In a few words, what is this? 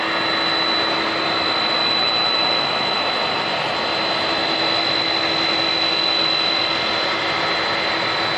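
jet engine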